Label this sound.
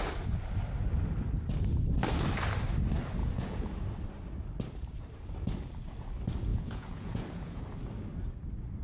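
rifle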